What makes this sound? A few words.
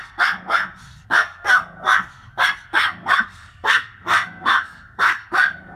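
dog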